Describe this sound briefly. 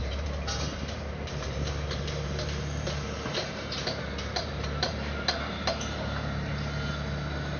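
Construction-site machinery: a heavy engine running steadily under scattered knocks and clanks.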